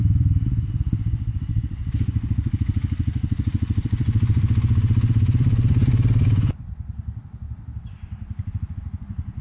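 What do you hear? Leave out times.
Royal Enfield Himalayan's single-cylinder engine running under a rising and falling throttle as the bike is ridden through slippery soft sand.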